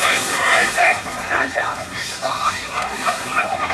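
Several voices calling out and chattering at once across an outdoor sports field, overlapping so no words stand out, over a low rumble of wind on the microphone.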